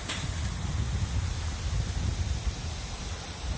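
Wind buffeting the microphone outdoors: an uneven, gusting low rumble with a steady high hiss.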